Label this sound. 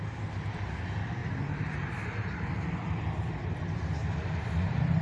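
engine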